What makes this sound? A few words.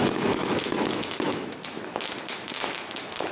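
firecrackers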